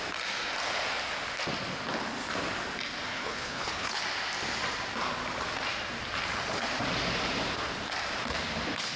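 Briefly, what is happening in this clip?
Ice hockey warmup in an ice arena: irregular sharp cracks of sticks slapping pucks and pucks hitting the boards and glass, over a steady scrape of skates on the ice.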